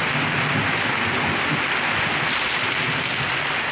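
Steady rushing hiss of water.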